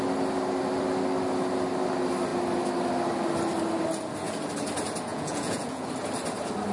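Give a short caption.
Cummins L10 diesel engine of a Volvo Olympian double-decker bus heard inside the cabin while driving.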